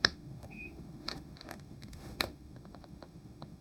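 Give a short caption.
Buttons of a Daikin air conditioner remote control clicking as they are pressed, many presses, often a pair of sharp clicks each. About eight short high beeps come in between, the air conditioner acknowledging the remote's signals.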